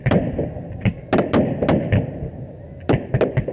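Aerial firework shells bursting: about a dozen sharp bangs at uneven intervals, each trailing off in a short rumble, with a lull of about a second before a final cluster near the end.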